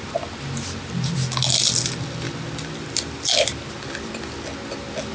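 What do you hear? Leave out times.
Close-miked bites into crispy fried food wrapped in butter lettuce.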